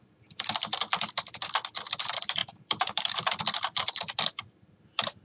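Typing on a computer keyboard: fast runs of key clicks, with a short break about half a second in and another near the end.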